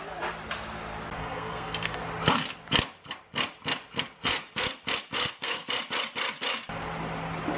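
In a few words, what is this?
impact wrench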